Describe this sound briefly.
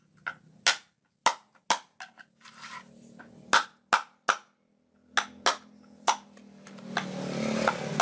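Sharp, irregular knocks and scrapes of a metal tool working inside a cut-open coconut, gouging out the thick coir husk.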